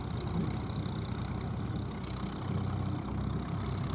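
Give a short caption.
Deutz D5006 tractor's air-cooled three-cylinder diesel running steadily under load while it pulls and powers a round straw baler.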